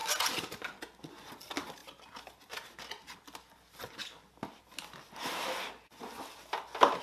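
Cardboard box being opened by hand: a packing-tape seal peeled off, flaps handled, and a molded paper-pulp insert scraping and rustling against the cardboard as it is pulled out. Scattered clicks and knocks, with a sharp knock near the end.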